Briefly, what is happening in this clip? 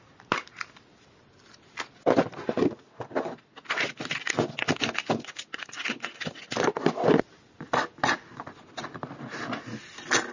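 Bicycle inner tube patch kit being unpacked by hand: its packaging torn open and crinkled, with many short sharp clicks and rustles as the sandpaper, glue tube and patches are handled.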